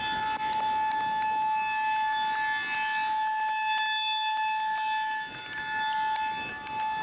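Federal Signal 2001-SRNB rotating electromechanical warning siren sounding its steady, high-pitched single tone for a tornado warning. The sound swells as the horn swings round toward the listener around the middle and thins again as it turns away.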